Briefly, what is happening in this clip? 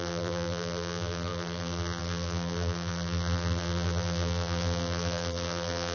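Diesel engine of a Kubota compact track loader running as the machine moves across gravel.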